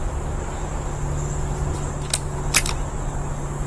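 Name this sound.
air rifle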